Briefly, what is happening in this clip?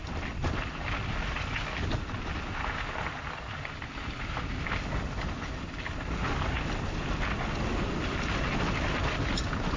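Wind buffeting the microphone while riding a bike, a dense rumbling noise with scattered knocks and rattles.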